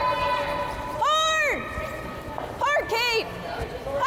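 Curling players shouting sweeping calls down the ice: two long held calls, one about a second in and a wavering one about three seconds in.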